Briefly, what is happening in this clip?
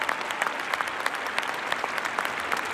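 Large arena crowd applauding, many hands clapping at once in a steady, dense patter.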